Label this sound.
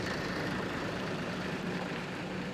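vehicle engine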